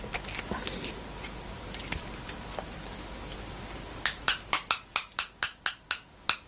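Thin nylon fishing line handled and then jerked taut again and again between the hands, ending in a fast run of sharp snaps, about five a second, in the last few seconds.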